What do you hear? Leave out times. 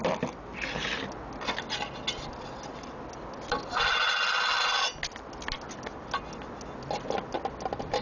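Small antique French mantel clock with a platform escapement ticking, with scattered sharp knocks.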